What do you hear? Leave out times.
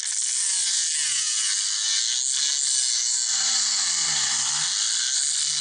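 Dremel rotary tool grinding into the steel of a driveshaft U-joint yoke, cutting down the factory stakes that hold the universal joint's bearing caps in. It is a continuous high grinding whine whose pitch wavers up and down as the bit loads against the metal.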